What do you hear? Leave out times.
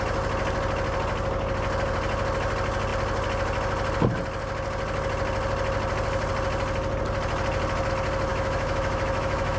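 Wood-Mizer LT15 sawmill's Kohler 17 hp diesel engine running steadily.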